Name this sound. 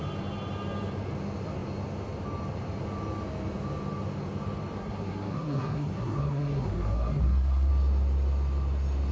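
construction vehicle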